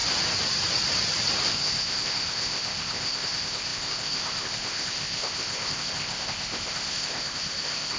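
Steady high-pitched drone of insects, one buzzing tone held without a break over a background hiss.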